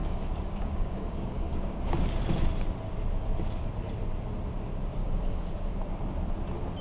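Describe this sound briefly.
Inside a moving city bus: the diesel engine runs steadily under way.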